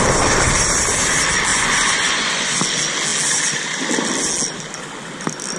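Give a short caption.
A spinning reel cranked to retrieve a lure: a fine, fast whirring of the reel's gears that runs in spells with short breaks.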